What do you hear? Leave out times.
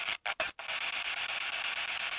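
Steady radio static hiss, cut by several brief dropouts and crossed by a few faint snatches of tone and voice, listened to for spirit voices.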